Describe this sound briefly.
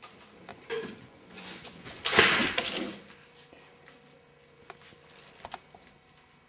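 A cat scuffling and pawing after a moth against slatted window blinds: three bouts of rustling, clattering and scraping.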